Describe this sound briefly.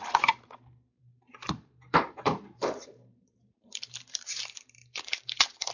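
Crinkling and tearing of plastic and foil wrapping as a box of hockey card packs is opened, with the foil packs rustling and knocking on the table as they are tipped out and laid down, in irregular handling bursts.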